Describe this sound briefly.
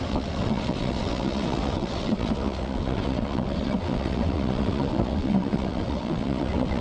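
Manx Electric Railway vintage electric tramcar running along the narrow-gauge line, a steady rumble and rattle of wheels on rail with clickety-clack over the track.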